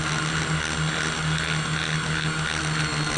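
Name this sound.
motor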